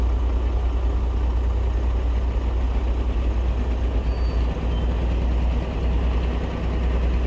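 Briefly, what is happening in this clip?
Heavy diesel earthmoving machinery running, a steady deep engine drone throughout.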